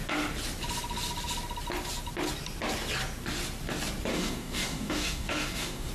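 Plastic body-filler spreader scraping and folding two-part short-strand fiberglass filler with its hardener on a sheet of cardboard, mixing it: faint, irregular scrapes, roughly two a second.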